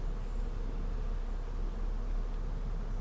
Crnomelj, Slovenija - along Lahinja river